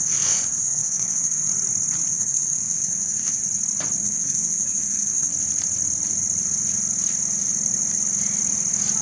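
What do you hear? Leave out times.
Crickets chirring in a steady, high-pitched chorus that never breaks, over a faint low hum and a couple of soft clicks.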